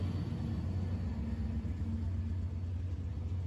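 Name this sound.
freight train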